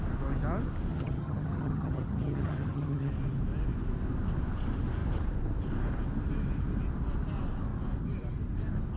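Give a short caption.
Steady, loud wind buffeting the camera microphone, a dense low rumble from the airflow of a tandem paraglider in flight.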